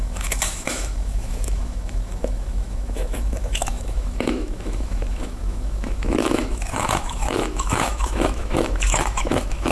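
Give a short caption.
Ice cubes bitten and chewed close to the microphone: a dense run of sharp cracks and crunches.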